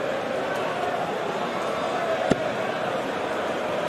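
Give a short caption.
Steel-tip darts striking a bristle dartboard.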